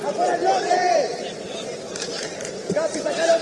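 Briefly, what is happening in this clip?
Voices on and around a football pitch.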